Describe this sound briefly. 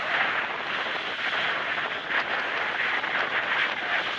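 Small waves breaking and washing up a shell beach, mixed with wind on the microphone. Noise reduction and a high-pass filter leave it a thin, steady hiss with no low rumble.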